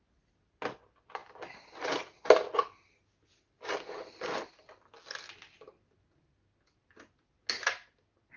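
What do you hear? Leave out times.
Clear plastic blister tray from an action-figure box being handled, crinkling and crackling in irregular bursts, with a few sharper snaps.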